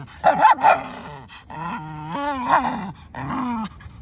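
Miniature schnauzer vocalizing: a few short barks, then longer wavering calls that rise and fall in pitch.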